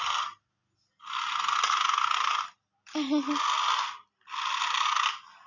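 A toy remote-control car's small electric motor and plastic gears whirring in five short bursts of about a second each, starting and cutting off abruptly with silence in between as the remote's control is pressed and released.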